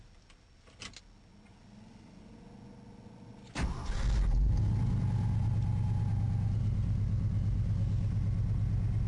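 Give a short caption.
1974 Ford F-100's 390 V8 cold-started at about −2 °C: a few clicks.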